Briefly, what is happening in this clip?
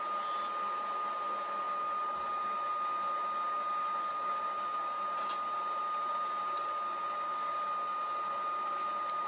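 Steady whirring of a shop machine running.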